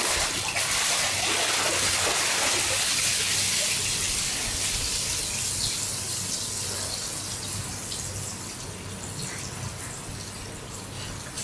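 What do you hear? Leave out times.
Water splashing and streaming off an adult polar bear as she hauls herself out of the pool onto the rocks.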